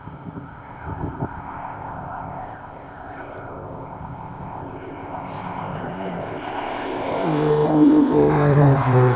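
Twin-turboprop Beechcraft King Air passing low overhead, its propeller and engine drone growing steadily louder and peaking near the end, where the pitch drops as it goes by.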